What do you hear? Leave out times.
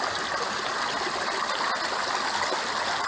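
A shallow rocky creek: water running steadily over stones and through a small cascade into clear pools.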